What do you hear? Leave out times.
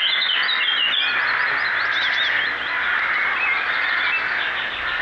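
Crows calling in the background over a steady hiss.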